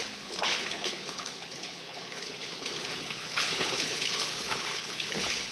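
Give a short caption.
A continuous crackle and rustle of leaves and branches with scattered sharp snaps.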